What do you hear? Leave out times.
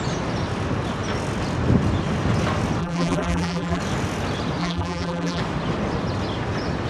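Container freight wagons rolling past on the rails.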